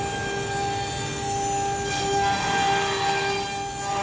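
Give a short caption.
Multi-spindle CNC router running, its spindles whining steadily as the bits cut bamboo boards.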